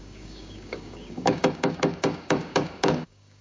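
A rapid run of about nine sharp knocks, roughly five a second, like rapping on a wooden door, starting about one and a half seconds in and cut off abruptly.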